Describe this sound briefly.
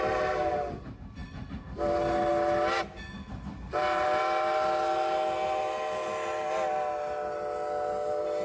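Steam locomotive's Lunkenheimer 6-inch chime whistle blowing a series of loud blasts, each a chord of several notes.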